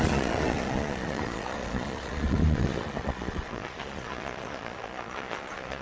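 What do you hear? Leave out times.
Long Island Rail Road electric multiple-unit train pulling out of the station. Its motor whine rises in pitch as it accelerates, over the rumble of its wheels. The sound fades as the train leaves.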